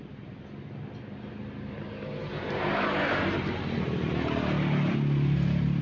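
A motor vehicle's engine running and growing louder as it comes near, loudest about four and a half seconds in, settling into a steady low hum.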